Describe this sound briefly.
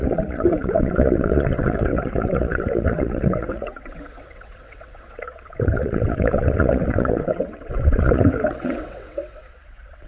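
Scuba breathing heard underwater.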